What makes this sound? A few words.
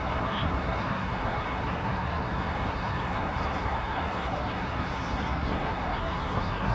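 cricket bat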